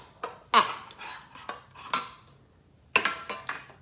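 Sharp clicks and clatter from handling a Pokémon pencil case, with a quick run of clicks about three seconds in.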